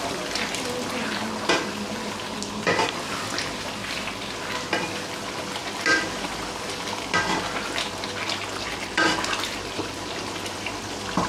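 Beef karahi frying and sizzling in the karahi pan as it is stirred, the stirring utensil knocking sharply against the pan several times.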